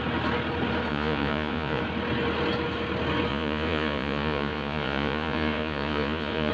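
Tractor engine running steadily, powering a mounted boom sprayer that mists the crop; a loud, even drone with no breaks.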